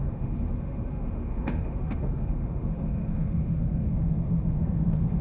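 Car driving through a road tunnel, heard from inside the cabin: a steady rumble of engine and tyres, with the engine hum growing a little stronger in the second half. Two faint clicks come about one and a half seconds in.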